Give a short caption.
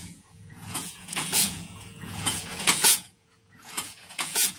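Horizontal stand-up pouch form-fill-seal machine running.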